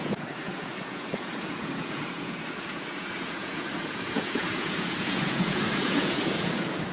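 Ocean surf washing on a rocky shore, a steady rush that swells into a louder wash about two-thirds of the way through. Wind buffets the microphone at the start and again near the end.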